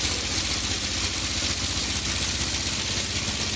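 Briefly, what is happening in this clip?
Home-built compressed-air engine in the rear of a Volkswagen Beetle running at a steady speed: an even low pulsing with a strong hiss of air.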